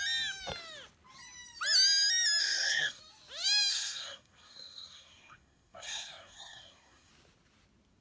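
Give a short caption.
Several young kittens mewing.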